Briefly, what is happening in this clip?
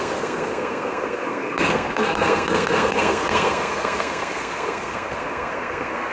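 Celtic Fireworks X-TREME compound firework cake (165 shots, 20–30 mm tubes) firing in rapid succession: sharp launch reports and bursting shells over continuous crackling.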